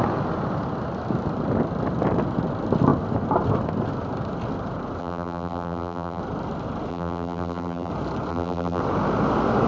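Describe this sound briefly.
A camper van driving, heard from a camera on its roof: a steady rush of road and wind noise over the engine, swelling and easing with the speed.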